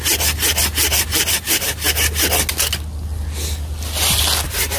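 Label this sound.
hand saw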